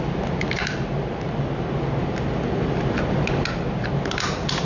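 Small hard-plastic clicks and snaps as a cable junction box's cover is pressed and snapped shut over the connectors, several short clicks with a cluster near the end.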